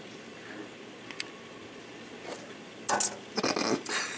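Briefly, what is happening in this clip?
Sharp knocks and taps on window glass.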